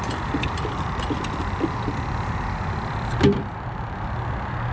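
A hand picking through a plastic bait bucket of water for a live shrimp, with a few faint small ticks, then the bucket's plastic lid shut with a single sharp clack about three and a half seconds in. A steady low rumble runs underneath.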